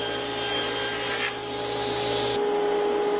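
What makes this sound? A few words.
table saw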